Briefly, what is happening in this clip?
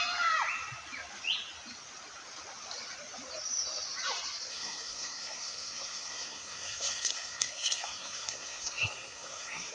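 Shallow forest creek running steadily over stones, with birds calling.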